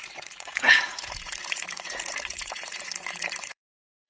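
Fresh mountain spring water running and splashing, with a brief louder splash about half a second in. The sound breaks off for about half a second near the end.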